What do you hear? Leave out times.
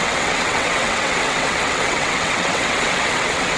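Small woodland waterfall splashing down over rocks into a shallow pool: a steady, unbroken rush of falling water.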